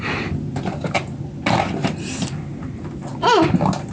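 Light rustles and small clicks of a cardboard doll box being handled as its top flaps are worked open, then near the end a short wordless vocal sound from a child, falling in pitch.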